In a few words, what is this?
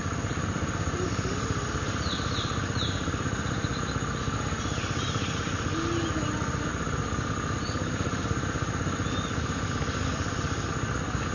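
outdoor ambience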